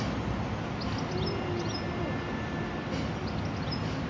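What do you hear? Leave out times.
LNER A4 Pacific steam locomotive under steam hauling a train, a steady exhaust and running rumble. Birds chirp high over it throughout.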